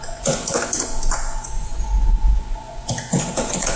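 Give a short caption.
Computer keyboard keys clicking in an irregular run as a short phrase is typed.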